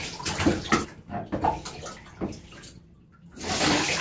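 Bath water splashing in a bathtub in short scattered splashes, then about three and a half seconds in a steady rush of water poured from a plastic cup over a toddler's head.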